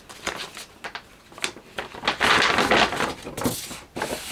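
Paper gift bags rustling and crinkling as they are handled and filled, with scattered light ticks and taps; the loudest stretch of rustling comes about two and a half seconds in.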